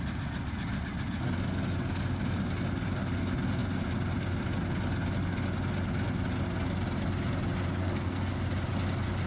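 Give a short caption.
Large diesel farm machine engine running steadily.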